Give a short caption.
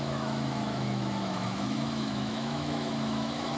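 Mega truck's engine running hard under load as it crawls through a deep mud hole, its pitch wavering slightly as the throttle changes.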